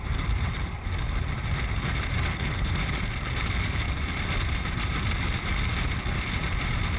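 A land sailer (land yacht) under way on a dry lake bed, heard from a GoPro mounted on its mast: a steady low rumble with wind rushing over the camera.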